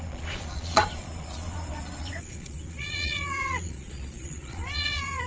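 A domestic cat meowing twice, in two drawn-out meows that rise then fall in pitch, about two seconds apart in the second half. A single sharp click comes about a second in.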